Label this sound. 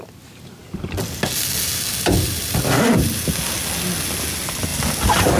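grill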